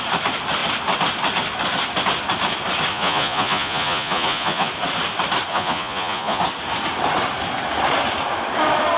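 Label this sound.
train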